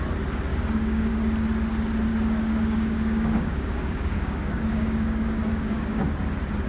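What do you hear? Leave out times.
A cruising boat's engines running steadily under way, giving a constant low drone.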